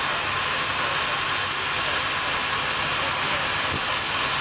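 Steam traction engine letting off steam: a loud, steady hiss.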